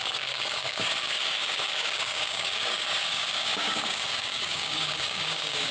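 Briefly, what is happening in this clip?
Chunks of eggplant frying in hot oil in an iron wok.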